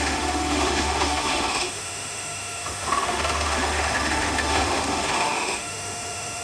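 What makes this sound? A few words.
wood lathe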